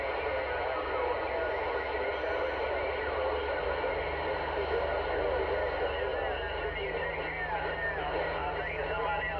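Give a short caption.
CB radio receiving skip on single-sideband: the voices of several distant stations come through garbled and overlapping under constant static.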